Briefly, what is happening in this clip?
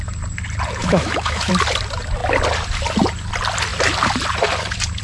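Footsteps wading through shallow muddy water, irregular sloshing and splashing steps.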